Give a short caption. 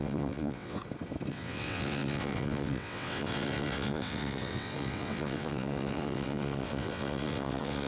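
Motorcycle riding along a street: engine running under a loud rush of wind on the microphone.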